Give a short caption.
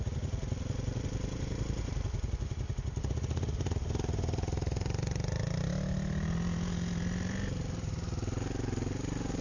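Trial motorcycle engine ridden at low speed up a rocky path, the revs rising and falling as the throttle is worked.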